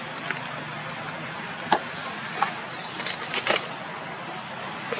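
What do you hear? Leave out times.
Empty plastic water bottle crinkling as a young macaque handles and bites it: scattered sharp crackles and clicks over a steady outdoor hiss.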